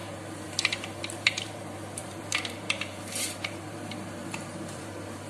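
Mustard seeds popping and crackling in hot oil in a clay pot, with scattered, irregular sharp pops. About three seconds in, fenugreek seeds go into the oil with a short hiss.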